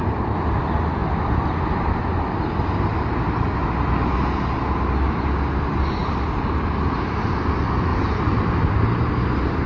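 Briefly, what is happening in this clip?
Distant road traffic, a steady rumble.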